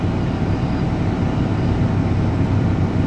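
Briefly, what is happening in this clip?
Ride noise heard inside an articulated Mercedes-Benz city bus under way.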